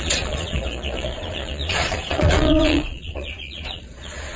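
Young chicks peeping, a string of short falling high cheeps. A loud knock about halfway through.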